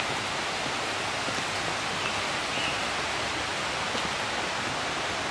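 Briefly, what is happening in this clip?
Steady, even outdoor hiss of open-air ambience.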